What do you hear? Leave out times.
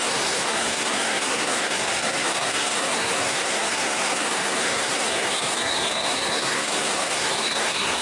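Heavy rain falling steadily.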